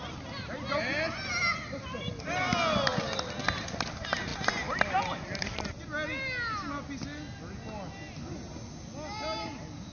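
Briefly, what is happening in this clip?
Shouting voices of coaches, players and spectators across a youth football field during a play, rising and falling.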